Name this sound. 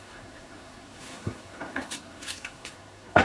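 splash and pottery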